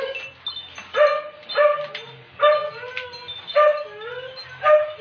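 A dog barking in about six short, high yips roughly a second apart, with a whine rising and falling between the barks midway.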